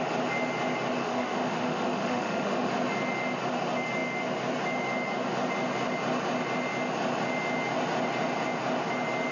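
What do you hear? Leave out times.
RC model semi-truck's sound module playing a running diesel engine sound with a reversing beeper, a regular high beep repeating steadily while the truck backs its flatbed trailer.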